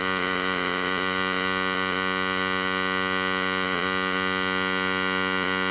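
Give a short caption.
MIG welding arc from a DIY CNC welding machine, burning continuously as it lays a bead, heard as a steady buzzing hum.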